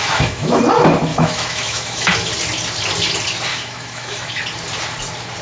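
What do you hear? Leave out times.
Kitchen faucet running water onto collard greens in a colander in the sink.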